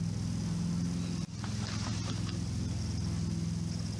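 Steady low background hum with a few faint clicks, like a cardboard box being handled.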